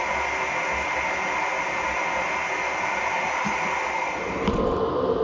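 Blower-fed gas forge running, a steady rush of air and burner. About four and a half seconds in it cuts off abruptly to a different, lower steady hum.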